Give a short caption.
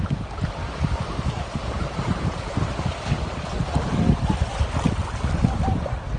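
Sea surf washing onto a beach, with gusty wind buffeting the microphone in low rumbles.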